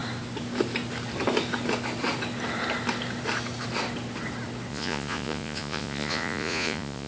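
A person chewing a mouthful of fermented salmon and rice eaten by hand, with many small wet mouth clicks and smacks, over a faint steady low hum.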